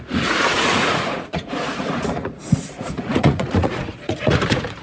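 Plastic storage-container lids being handled and carried: a scraping rush about a second long near the start, then irregular clattering clicks and knocks, with one loud knock about four and a half seconds in.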